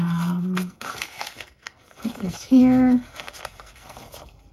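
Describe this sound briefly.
Sheets of aged paper and newsprint rustling and crinkling as they are handled, shuffled and folded.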